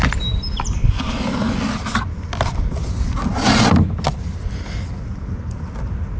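Handling noises of an aluminum boat-mounting track and its cardboard box being moved and set on the boat's gunwale: scattered light knocks and clicks, a rustling scrape about a second in, and a louder brief scrape just after three and a half seconds in.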